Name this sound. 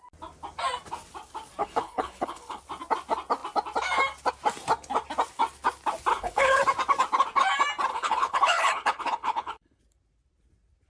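poultry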